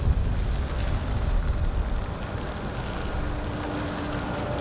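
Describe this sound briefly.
Volvo FL Electric truck moving close by: a low rumbling noise of wind on the microphone and road noise, with a faint steady whine and no combustion engine.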